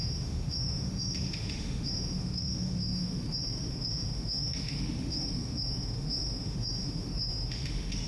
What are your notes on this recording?
Into the 'AGC Roux' abandoned factory, an angry Common Redstart, longly shouting on different places of a wide hall.